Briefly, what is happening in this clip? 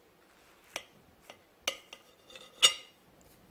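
Metal table knife clinking and scraping against a ceramic plate while cutting through a soft soufflé pancake: a dozen or so short clinks, each ringing briefly.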